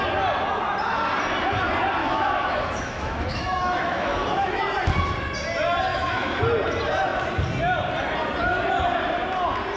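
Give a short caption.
Dodgeballs thudding and bouncing on a hardwood gym floor, several times, under the continuous overlapping shouts and chatter of players, all echoing in a large gym.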